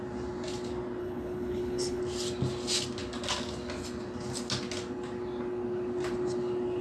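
Drafting tools handled on paper: a ruler set aside, short pencil strokes, and a drawing compass picked up, giving a scatter of light scratches and clicks, the sharpest about four and a half seconds in. A steady low hum runs underneath.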